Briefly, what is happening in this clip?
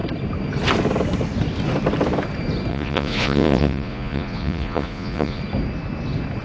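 Choppy lake water lapping and slapping against a fishing kayak's hull, with wind, and a few sharp knocks scattered through.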